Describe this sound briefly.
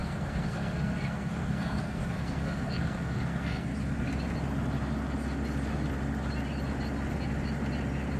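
Steady engine and road drone heard from inside the cabin of a moving vehicle on a rain-wet highway.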